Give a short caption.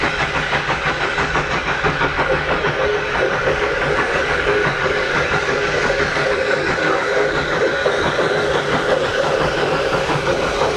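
Steam locomotive working a train towards the listener, its exhaust beats and running sound growing steadily louder.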